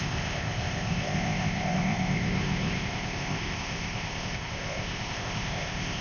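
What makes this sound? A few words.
mechanical hum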